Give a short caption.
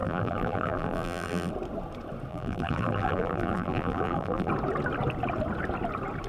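Scuba regulator breathing underwater: a short hissing inhalation.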